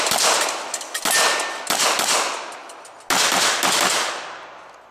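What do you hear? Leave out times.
Rapid handgun fire from a CZ pistol: strings of quick, closely spaced shots.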